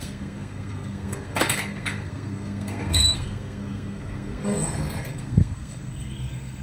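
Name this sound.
tap water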